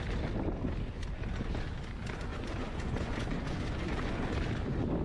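Mountain bike ridden fast down a dirt trail, heard on the rider's camera: a constant heavy rumble of wind buffeting the microphone, with many small clicks and knocks from the bike rattling over rough ground.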